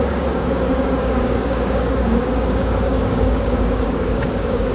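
Honeybees swarming over an open brood box, a steady buzzing hum with a higher overtone, and a short knock right at the start.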